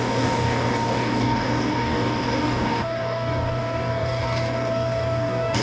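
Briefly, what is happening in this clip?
A power tool runs steadily, as used in cleaning rust off an antique adjustable wrench.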